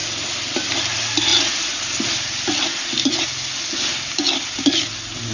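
Meat and herbs sizzling steadily in hot oil in a large steel wok while a metal spatula stirs and scrapes the pan, with short scrapes about once or twice a second.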